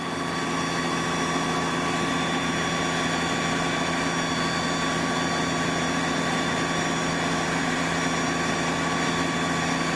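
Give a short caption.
Fire engine running steadily with its fire pump engaged during a pump test.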